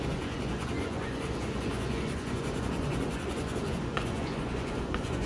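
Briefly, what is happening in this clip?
Coloured pencil scratching on paper as the church's windows are shaded in with black, a soft steady scribbling.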